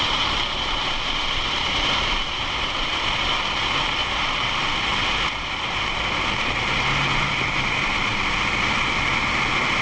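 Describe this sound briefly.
Red stadium flare burning with a steady, loud hiss.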